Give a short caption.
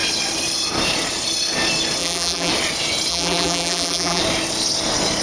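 Mill saws cutting pine barrel stock.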